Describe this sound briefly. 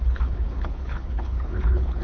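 Triple-layer trammel net paying out over a small boat's gunwale: rustling and irregular light clicks and knocks as the net and its floats drag across the hull. A steady low rumble runs underneath.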